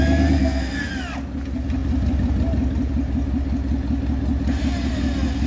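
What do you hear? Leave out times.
Custom Toyota Land Cruiser BJ42's swapped-in 5.2-litre V8 engine running and revving as the truck works through a mud hole.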